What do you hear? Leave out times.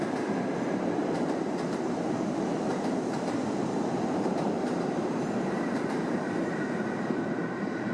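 R68 subway train running through the station at speed on the express track without stopping.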